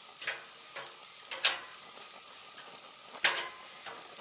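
Steaks sizzling on an outdoor grill: a steady hiss broken by three sharp pops, the loudest about three and a half seconds in.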